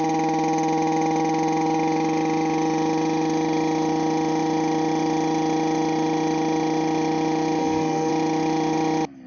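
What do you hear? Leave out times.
Stihl BT 230 earth auger's two-stroke engine running at high revs as the auger bores into soil.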